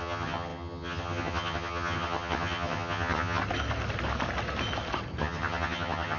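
A small DC motor turning a plastic-bottle paddle wheel that churns and slaps the water, giving a rapid, uneven patter of splashes over a low steady hum. The sound drops briefly about a second in and again about five seconds in.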